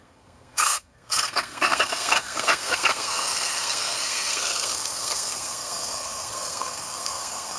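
Hose-end foaming coil-cleaner sprayer (a "coil gun") spraying cleaner onto an air conditioner's dirty spine fin condenser coil. It gives a few sputtering spurts about a second in, then settles into a steady hiss.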